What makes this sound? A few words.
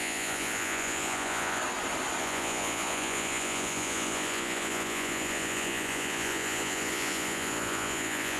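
pneumatic vacuum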